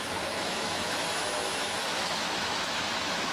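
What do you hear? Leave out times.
Steady rush of air and road noise from a moving car.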